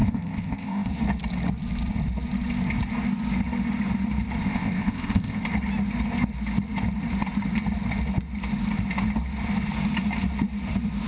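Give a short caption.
Rigid inflatable boat running fast over the sea: a steady engine drone under loud rushing wind and water noise.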